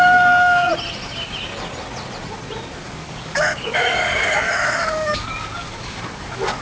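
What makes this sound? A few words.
rooster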